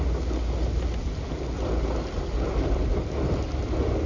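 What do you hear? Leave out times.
Rain falling in a thunderstorm.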